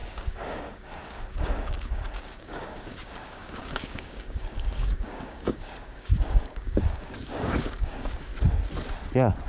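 Loose rocks being lifted and set down by hand, knocking and scraping against other stones in a run of irregular clacks, with a few heavier thumps about five and a half to six and a half seconds in.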